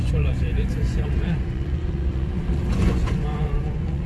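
Car driving along a paved road, heard from inside the cabin: a steady low engine and road rumble, with voices talking at times over it.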